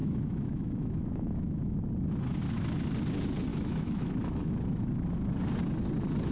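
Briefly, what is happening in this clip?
Helicopter in flight heard from inside the cabin: a loud, steady low rumble of rotor and engine with wind buffeting the microphone. A brighter rushing hiss swells a few times.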